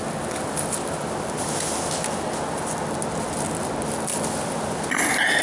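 Bramble leaves rustling and stems snapping lightly as ripe blackberries are picked by hand, with scattered small clicks and a louder rustle about five seconds in.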